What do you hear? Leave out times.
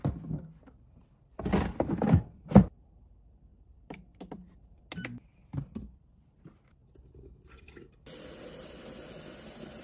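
Kitchen tap running into a stainless-steel sink in three separate bursts while an air fryer basket is washed, with sharp knocks and clunks of the basket and other kitchenware being handled in between.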